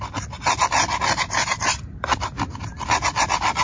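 Metal spatula scraping cooked-on burger residue off the anodized aluminum Banks Fry-Bake pan in quick, repeated strokes, with a short break about two seconds in. The residue scrapes away easily.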